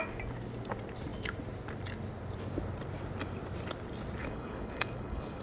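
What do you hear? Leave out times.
Close-up mouth sounds of someone chewing rotisserie chicken meat and skin: soft, wet clicks and smacks scattered irregularly.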